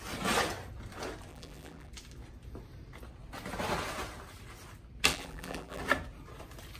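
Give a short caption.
Shovel digging dirt and gravel out of a hole in a concrete floor.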